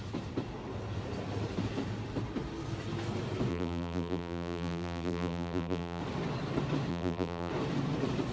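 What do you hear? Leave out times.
Eight-car Seibu 20000 series electric train running past close by, its wheels clattering over rail joints.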